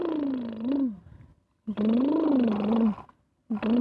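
A person imitating an engine with their voice, a buzzing "brrm" that rises and falls in pitch, three times in a row with short breaks, each about a second long.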